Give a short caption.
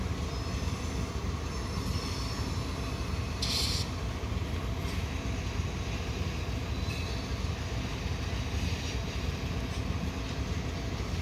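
Loaded coal hopper cars rolling past with a steady low rumble.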